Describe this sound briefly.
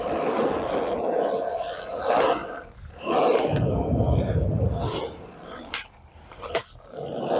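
Skateboard rolling on concrete, the wheel noise rising and falling, with several sharp clacks of the board striking the concrete.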